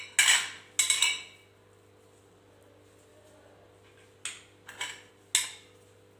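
Hard clinks and clacks of kitchenware handled on a countertop: a quick run of about four knocks, then three more a few seconds later.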